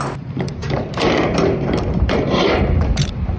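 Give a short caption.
Belongings being handled and moved: irregular knocks, thuds and clatter with rustling between them.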